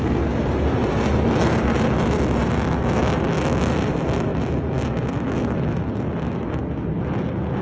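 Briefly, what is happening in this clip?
Fighter jet flying past overhead.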